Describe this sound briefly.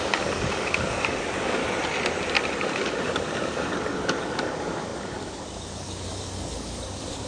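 Live-steam Roundhouse Fowler garden-railway locomotive.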